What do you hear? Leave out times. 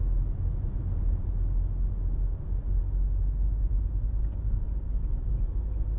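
Nissan Serena minivan driving at expressway speed.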